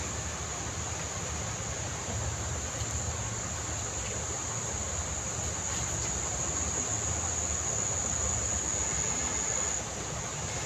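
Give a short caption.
Steady hiss of rain mixed with a continuous high-pitched insect chorus.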